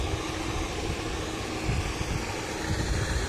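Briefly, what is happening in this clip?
Paddlewheel fish-pond aerator running, a steady mechanical hum with a low rumble.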